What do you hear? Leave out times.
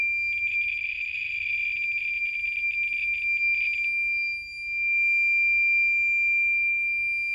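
Handheld radiation detector held a few inches from a radium-226 source, sounding a steady high-pitched alarm tone with a dense rush of clicks over it in two stretches: the detector is saturated into overload by the intense radiation.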